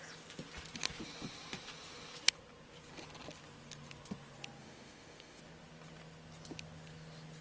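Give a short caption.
Light rustling and scattered small taps as a three-legged cat moves about right against the microphone.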